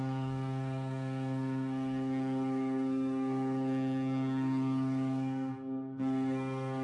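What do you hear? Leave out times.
Vegas Golden Knights goal horn.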